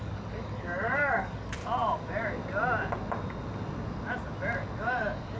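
A high-pitched voice making several short sounds that rise and fall in pitch, with a few sharp clicks in between.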